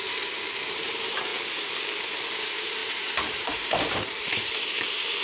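Vegetables sizzling as they stir-fry in a metal pot while shredded cabbage is tipped in, with a few knocks and scrapes against the pot about two and a half to three and a half seconds in.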